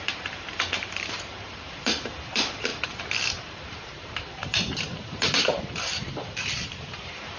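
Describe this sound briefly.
Hand ratchet wrench clicking in short, irregular runs as it works the bolts on the upper intake plenum of a Nissan VQ35DE V6.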